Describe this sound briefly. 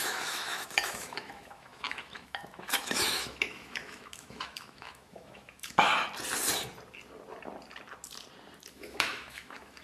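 Wooden chopsticks clicking and scraping against a ceramic rice bowl as rice is shovelled in, mixed with close-up wet eating noises. The sounds come in irregular short bursts.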